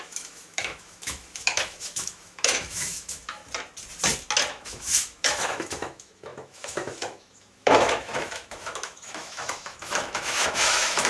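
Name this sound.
router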